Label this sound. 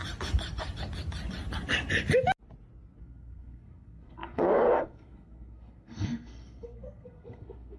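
fart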